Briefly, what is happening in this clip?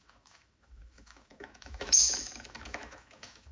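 Pet lovebirds chirping.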